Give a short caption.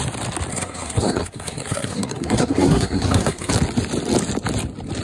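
Grey plastic bag rustling and crinkling right against the microphone as it is opened, with scraping and knocks from handling.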